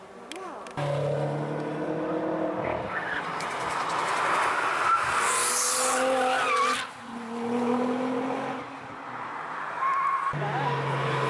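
Cars driven hard through a race-track corner one after another, engines revving as they pass, with a tyre squeal about halfway through. The engine sound changes abruptly twice as one car's pass gives way to the next.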